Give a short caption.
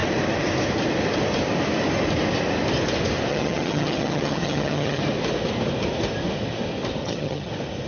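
Long freight train of tank wagons rolling past close by.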